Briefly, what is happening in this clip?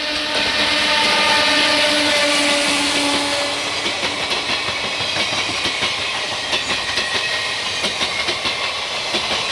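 Indian Railways electric passenger train passing close at speed.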